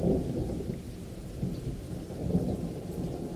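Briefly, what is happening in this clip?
Thunder rolling.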